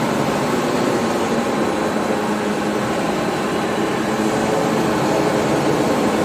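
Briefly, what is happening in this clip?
Steady workshop background noise: a constant machine hum and hiss with a few faint steady tones, no knocks or breaks.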